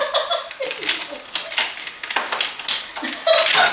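Wooden lattice baby gate rattling and clicking under a cat's claws as it climbs up it, an irregular run of sharp knocks that is loudest near the end. Short voice-like sounds come in near the start and again near the end.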